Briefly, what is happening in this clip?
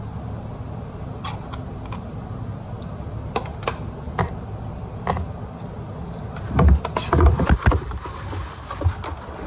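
Kitchen clatter while breakfast is plated: scattered clinks and knocks of dishes and utensils.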